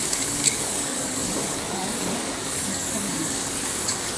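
Aerosol spray-paint can hissing steadily as paint is sprayed onto a wall, with a single short click a little under a second in.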